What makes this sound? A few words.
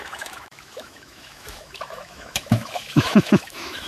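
water splashing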